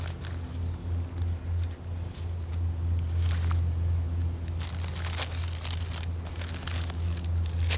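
Rustling and crinkling of a cloth bag and its lining as it is opened and small wrapped bundles are pulled out, in irregular bursts that get busier about halfway through, over a steady low hum.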